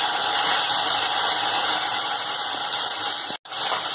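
Pieces of boiled besan gatte (gram-flour dumplings) sizzling steadily as they deep-fry in hot oil in a kadhai. The sizzle cuts out for an instant about three and a half seconds in.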